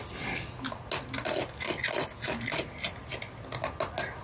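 Raccoon chewing crunchy food close up: a run of irregular crisp crunches.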